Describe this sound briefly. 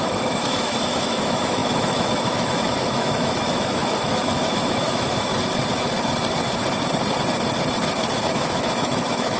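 Metal lathe running steadily, turning a radial drill's splined spindle shaft, with a steady mechanical whine.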